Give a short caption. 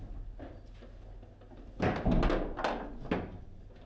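Table football being played: sharp knocks of the ball struck by the player figures and hitting the table walls.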